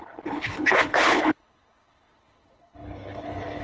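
A person sneezing: a short, sharp burst about a second in.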